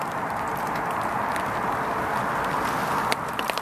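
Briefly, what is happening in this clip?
Steady rain falling on the shelter fabric overhead, a continuous hiss with many scattered drips tapping on it.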